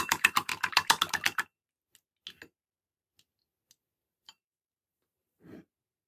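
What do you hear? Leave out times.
Two eggs being beaten with a wooden spoon in a ceramic bowl.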